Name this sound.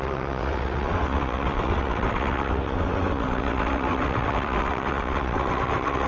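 tractor engine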